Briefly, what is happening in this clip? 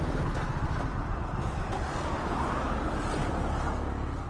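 Motorcycle engine running with steady wind and road rush on the helmet-mounted microphone as the bike rides along and slows onto the dirt shoulder.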